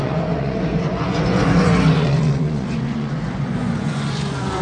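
Race cars passing at speed, one after another, each engine note dropping in pitch as it goes by, over a constant rumble of more engines on the track.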